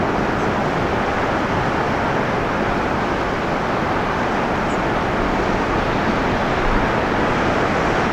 stromboli, sciara del fuego - sound of the sea
sound of the sea near the sciara del fuego, street of fire, where the lava usually goes down after eruptions